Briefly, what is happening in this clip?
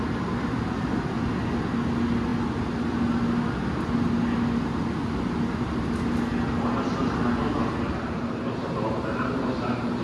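700 series Rail Star Shinkansen train standing at the platform with its onboard equipment running.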